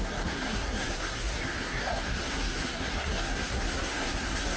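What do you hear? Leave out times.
Freight train wagons rolling past at speed: a steady heavy rumble with the clickety-clack of wheels over rail joints.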